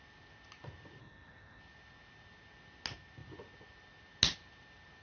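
Plastic K'nex rods and connectors clicking as pieces are snapped together by hand: a few faint clicks about half a second in, then two sharp snaps about a second and a half apart, with light rattling of the pieces between them.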